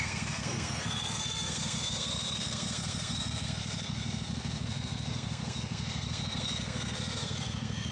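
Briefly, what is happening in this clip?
Electric ducted fan of a 120 mm HSDJets F-86 Sabre Sky Blazer RC jet whining in flight.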